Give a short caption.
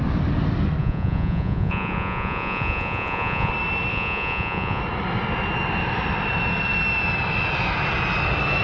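Fighter jet engines passing low overhead. First F-35s on final approach with landing gear down, with a steady high whine that drops slightly as they pass.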